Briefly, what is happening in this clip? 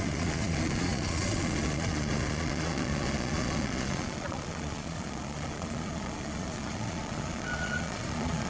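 Diesel engines of a Kobelco SK200 excavator and a small dump truck running steadily as the soil-loaded truck drives off.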